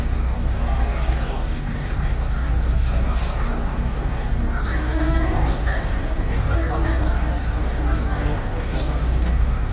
Ketagalan Boulevard - Protest
Protest against the government, A noncommissioned officer's death, Sony PCM D50 + Soundman OKM II